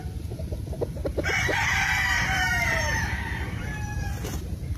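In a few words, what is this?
rooster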